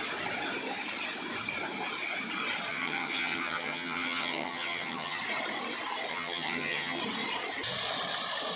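Steady splashing of several streams of water pouring from the buckets of a Persian wheel into its metal trough.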